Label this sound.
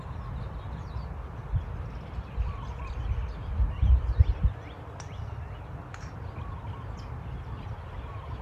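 wind and birds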